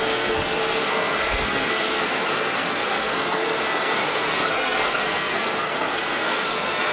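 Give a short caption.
Airbus A320neo-family airliner on takeoff: its jet engines run at takeoff power, a steady loud rush with a humming tone, as it lifts off and climbs away.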